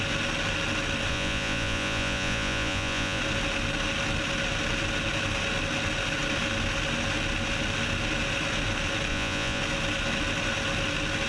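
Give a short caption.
Steady drone of a Cessna 172's piston engine and propeller in flight.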